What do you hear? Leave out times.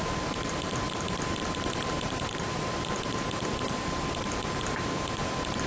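Rapid runs of light clicks, typing-like, from a computer keyboard and mouse being worked, coming in bursts with short pauses. Under them runs a steady high whine and hiss.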